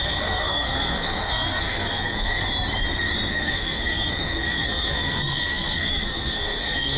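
Steady chorus of night insects such as crickets, a continuous high trill with a second, fainter band about an octave lower and small chirps flickering through it.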